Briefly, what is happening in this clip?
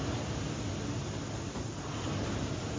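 Concept2 rowing machine's air-resistance flywheel spinning.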